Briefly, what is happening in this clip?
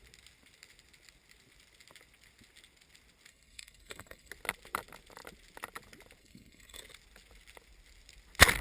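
Underwater sound during a spearfishing dive: scattered sharp clicks and soft low rumbles of water movement over a faint steady hiss.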